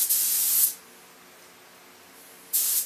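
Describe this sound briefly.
Gravity-feed paint spray gun on compressed air hissing in repeated bursts as the trigger is pulled and released.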